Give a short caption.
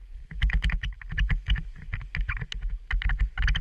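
Skis sliding and scraping over packed snow, an uneven stream of scrapes over a low rumble.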